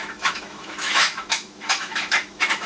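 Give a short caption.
Small hard parts handled by hand on a workbench.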